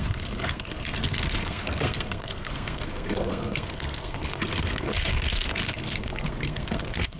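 Rustling and crackling with many small clicks, a sharp knock about two seconds in, and a louder stretch of rustling around five seconds in.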